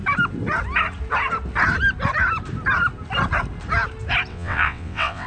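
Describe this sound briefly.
A pack of Italian black-and-tan hounds (segugi italiani nero focato) giving tongue on a hare's trail: many rapid, high, repeated yelping bays from several dogs at once.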